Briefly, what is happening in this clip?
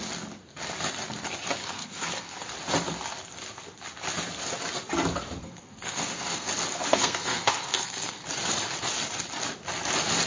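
Plastic packaging crinkling and rustling as a blender pitcher is unwrapped.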